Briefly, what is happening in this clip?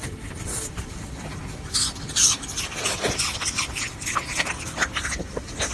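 Cavalier King Charles Spaniel puppy chewing small pieces of raw food, with irregular wet crunches and clicks of its teeth.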